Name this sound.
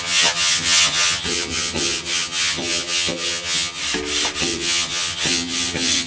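hand sanding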